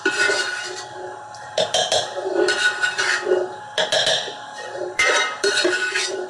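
A cooking utensil scraping and knocking against a steel pan while a layer of masala is spread over rice. It comes in short bouts every second or so, with a few sharp knocks among them.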